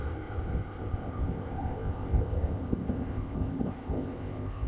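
Tokyo Waterfront Area Rapid Transit 70-000 series electric train running away along the track, a steady low rumble of wheels on rails with faint steady motor tones above it.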